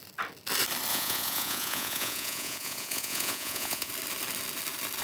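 Small restored lighter struck: a light click, then a sharper strike about half a second in, followed by its flame burning with a faint, steady hiss and crackle.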